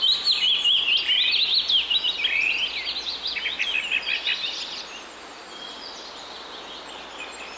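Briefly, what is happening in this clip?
Several birds singing and calling at once: overlapping fast trills and chirping phrases.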